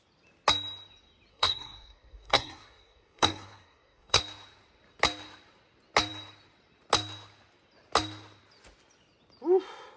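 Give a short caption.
Sledgehammer striking the top of a steel scaffold tube, driving the pole into the sandy channel bed.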